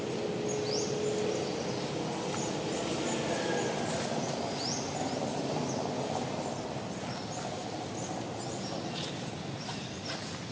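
Outdoor forest ambience: a steady background rush with short, high chirps scattered throughout.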